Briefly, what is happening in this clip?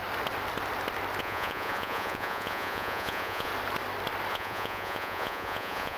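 Congregation applauding, a long, steady round of clapping from many hands.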